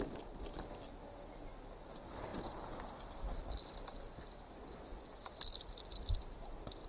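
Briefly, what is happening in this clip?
Steady, high-pitched chorus of insects.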